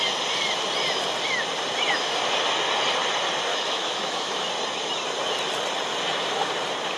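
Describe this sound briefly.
Added beach ambience: a steady wash of surf noise.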